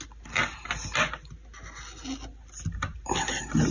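A marker writing on a paper budget sheet: a few short scratchy strokes, the sharpest two about half a second apart. Near the end comes a louder rustle as the sheet is slid across the desk.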